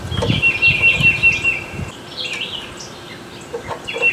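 A songbird singing a rapid trill of the same short high note, about a second and a half long, then starting again near the end.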